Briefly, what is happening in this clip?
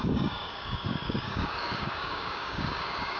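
Corded electric rotary polisher running steadily as its buffing pad is worked over a boat's painted hull, with a high whine that drifts slowly up and down in pitch as the load on the pad changes. Irregular low rumbles swell and fade throughout.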